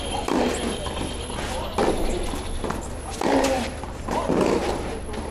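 Tennis rally: racket strikes on the ball every second or so, two of them sharp and loud and the ones between fainter.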